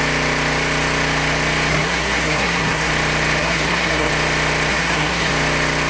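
Harbor Freight 212 cc gasoline engine driving a 2-inch semi-trash water pump, running steadily at one constant speed while it feeds a fire hose.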